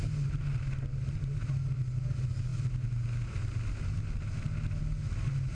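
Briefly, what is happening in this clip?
Fishing boat running at speed: the engines hold a loud, steady drone, with water rushing along the hull.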